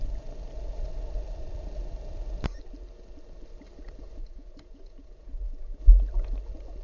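Underwater sound heard through a waterproof camera housing: low rumbling and thumps of moving water against the housing. A single sharp click comes about two and a half seconds in, followed by faint scattered crackling ticks.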